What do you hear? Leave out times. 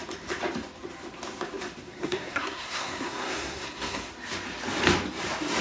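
Hands fitting the fabric cover and strap onto a Bugaboo Fox pushchair seat unit: fabric rubbing and rustling against the frame.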